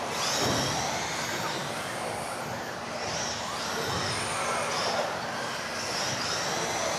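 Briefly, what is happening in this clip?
Several electric 1:10 off-road RC buggies with brushless 'modified' motors racing, their high motor whines overlapping and rising and falling with throttle.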